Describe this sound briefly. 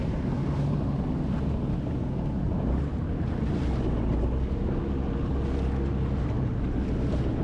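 A motor watercraft running steadily on open water, its engine noise mixed with water rushing past and wind buffeting the microphone.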